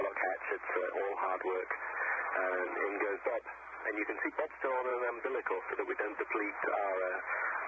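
Speech throughout, heard over a thin, narrow-band radio-like channel.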